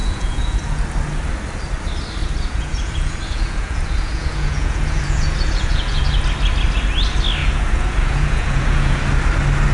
Landgoed Denk en Werk, Spankeren, Netherlands - Bockhorsterbos
Soundfield microphone stereo decode. Birds, Tractor.